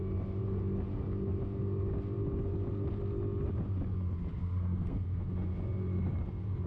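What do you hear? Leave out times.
15 hp outboard motor running flat out, pushing a small hard-bottom inflatable dinghy at about 26 mph, with wind buffeting the microphone.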